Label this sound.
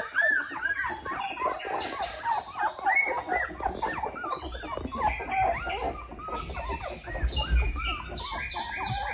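puppy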